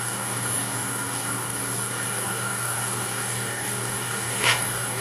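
Wood lathe motor running steadily with a mesquite hollow vessel spinning, a constant hum with several fixed tones. A short burst of noise comes about four and a half seconds in.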